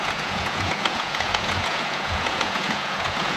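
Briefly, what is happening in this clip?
HO scale model train running along the track, its wheels giving a dense, even patter of fine clicks.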